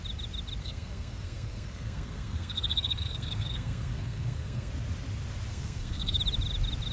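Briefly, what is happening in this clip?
Crickets chirping.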